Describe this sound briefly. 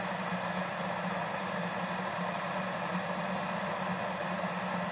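Electric kettle heating water toward the boil: a steady rushing hiss over a low hum, growing slowly louder.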